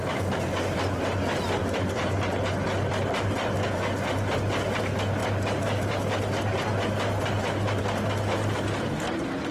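An early-1900s wooden threshing machine running, driven by an Ardennes draft horse walking a treadmill. It makes a loud, steady mechanical hum with a fast, even rattle.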